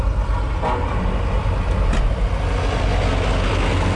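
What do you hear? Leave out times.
Tipper truck's diesel engine idling steadily, heard from the cab.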